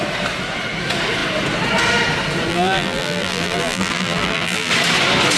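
Live ice hockey play from rinkside: skates scraping the ice, with sharp clacks and knocks of sticks and puck, one clear knock about four seconds in. Faint voices from the crowd sit underneath.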